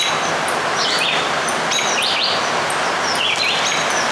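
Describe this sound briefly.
Small songbirds chirping, short high calls repeated over and over on top of a steady background hiss.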